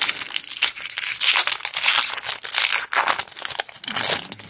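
Foil Magic: The Gathering booster pack wrapper being torn open and crinkled in the hands: a dense run of irregular sharp crackles that fades out at the very end.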